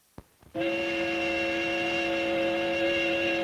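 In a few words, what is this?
chord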